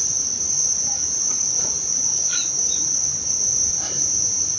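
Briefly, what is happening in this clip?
A continuous high-pitched insect drone holds steady throughout.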